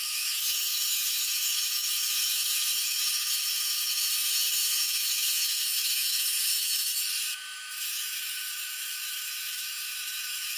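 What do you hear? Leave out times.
Atlas 618 belt-driven bench lathe running, taking a turning cut along a steel test piece held in a collet: a test cut to check the lathe's bed level.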